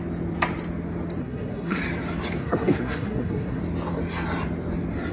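Wooden spoon stirring a saucepan of milk and cornstarch, faintly scraping along the pan, with a few light clicks of the spoon against the pan. The pudding mixture is being stirred without stopping as it heats toward the boil.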